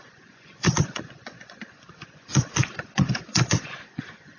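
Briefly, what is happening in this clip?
Typing on a computer keyboard: separate keystroke clicks in short irregular runs with pauses between.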